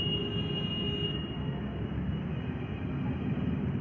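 Steady low rumble of highway traffic, with a faint high whine that fades out about a second in.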